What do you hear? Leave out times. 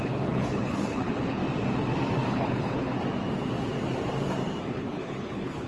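R142 New York City subway train pulling out of an underground station and running off into the tunnel: a steady rumble of wheels on rail.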